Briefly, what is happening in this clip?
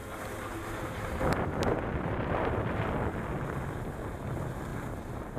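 Wind rushing over the microphone of a head-worn camera while sliding down an indoor snow slope, with the hiss of snow scraping underneath.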